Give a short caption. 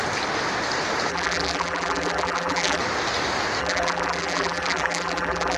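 Heavy rain pouring down steadily: an even rushing hiss with many small drop ticks, never letting up.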